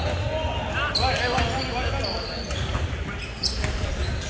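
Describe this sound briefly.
Basketball bouncing on a hardwood gym floor during play, scattered knocks, with players' and onlookers' voices echoing around the large gym.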